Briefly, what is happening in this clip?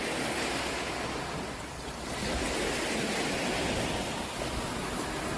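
Sea waves washing onto a beach.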